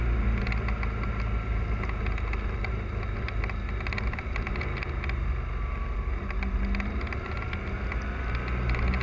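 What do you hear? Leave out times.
Motorcycle engine running under way, its pitch rising and falling again and again, over a steady low rumble of wind on the microphone.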